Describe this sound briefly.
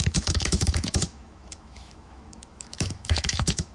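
Fast typing on a computer keyboard.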